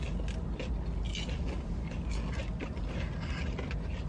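Crunchy biting and chewing of a Hot Cheeto-coated Korean corn dog: a run of quick, irregular crisp crackles, over a steady low hum.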